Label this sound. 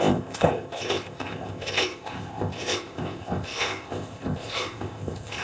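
hand plane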